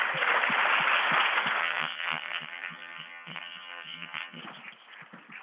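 Audience applauding, fullest in the first two seconds and then dying away to a few scattered claps.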